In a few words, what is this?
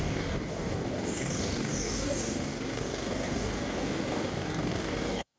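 kart engine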